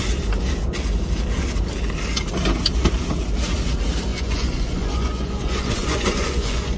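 Steady low rumble of a car heard from inside the cabin, with a few faint small clicks and rustles.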